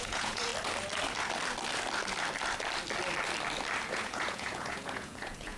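Audience applauding after a speech, a dense patter of many hands clapping that eases off slightly near the end.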